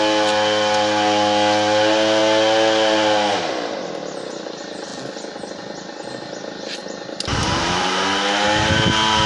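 A small engine running steadily, dropping in pitch and level about three seconds in, then coming back abruptly and rising again about two thirds of the way through.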